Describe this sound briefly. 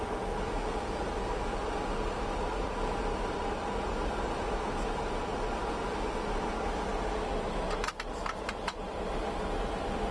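Steady cockpit noise of an Airbus A300-600 in flight: a constant rush of air with a steady hum from the engines and air conditioning.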